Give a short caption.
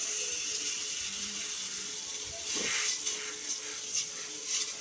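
Wheat grain pouring from the spout of a large metal storage drum into a steel pot.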